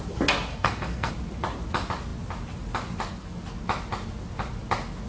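Chalk writing on a chalkboard: a quick, irregular run of sharp taps and short scratches, about three a second, stopping about four and a half seconds in.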